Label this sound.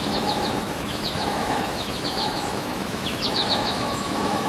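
animal chirping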